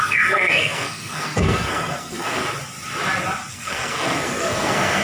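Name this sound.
songbird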